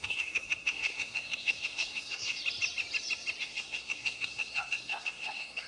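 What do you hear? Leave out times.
Animal calls.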